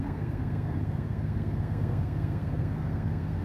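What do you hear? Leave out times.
Ise Railway Ise-III type diesel railcar running, heard from inside the passenger cabin: a steady low diesel engine drone over wheel and running noise.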